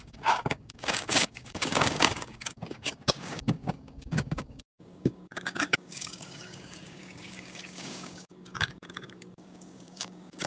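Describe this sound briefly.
Hands handling plastic organiser bins and glass bottles.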